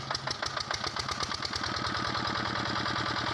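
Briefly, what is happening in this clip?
Single-cylinder diesel engine of a 7.5 kVA generator, silencer fitted, catching and firing into life.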